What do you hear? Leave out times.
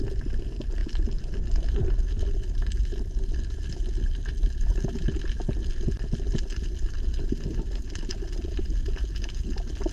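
Muffled underwater noise picked up by a camera below the surface while a spearfisher swims.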